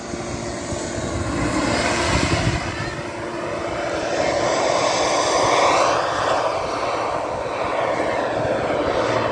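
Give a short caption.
Radio-controlled model BD-5 airplane flying passes overhead.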